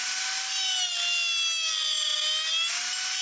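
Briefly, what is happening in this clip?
Electric plunge router cutting pine.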